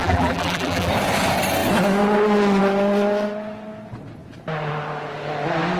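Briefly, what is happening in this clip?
Rally cars at full throttle on a tarmac stage, engines revving up and dropping back repeatedly as they brake and accelerate through the bends. The sound breaks off and restarts abruptly several times as one car's run gives way to the next.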